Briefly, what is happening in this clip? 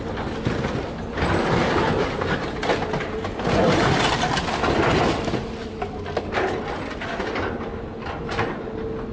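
A Caterpillar hydraulic excavator's grapple crushing and tearing a Mercedes-Benz SLS AMG's body: loud bursts of crunching, cracking metal over the steady drone of the excavator's engine and hydraulics.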